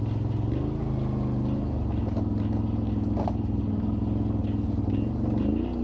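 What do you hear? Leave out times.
Off-road 4x4 engine running steadily under load.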